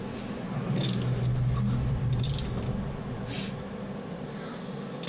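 Several short hisses of air squeezing out past a finger held over cylinder one's spark plug hole on a Ford 289 V8 as the crankshaft is turned by hand, the piston rising on its compression stroke. A low steady hum runs underneath.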